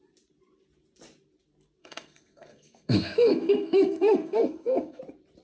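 A woman laughing in a quick run of about eight short 'ha' sounds, starting about three seconds in and fading out near the end. A few faint clicks come before it.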